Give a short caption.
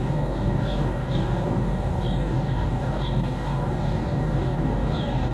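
Super 8 film projector running: a steady mechanical whirr over a low hum, with light irregular ticks throughout.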